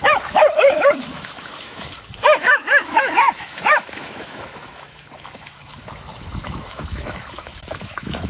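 A dog giving two quick bursts of short, high-pitched yips and barks, the first near the start and the second about two seconds in, each about a second long.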